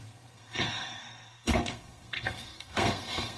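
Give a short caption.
Computer keyboard.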